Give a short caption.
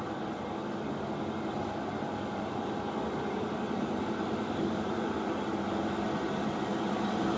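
Heavily loaded Mitsubishi Fuso 6x4 diesel truck climbing slowly uphill, its engine running steadily under load, with other traffic passing.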